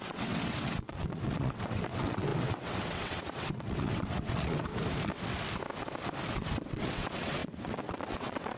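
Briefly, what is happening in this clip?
Aerial fireworks display in a dense barrage: a continuous stream of sharp bangs from bursting shells over a steady hiss of burning effects, with no pause.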